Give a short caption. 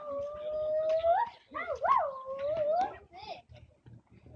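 A dog howling.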